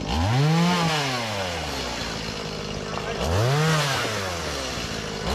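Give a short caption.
Two-stroke chainsaw cutting the limbs of a fallen breadfruit tree.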